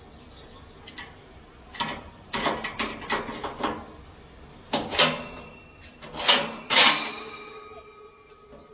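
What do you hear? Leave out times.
Hand screwdriver turning small screws into a steel smoker's end cap: irregular sharp metallic clicks and scrapes, some of them ringing briefly.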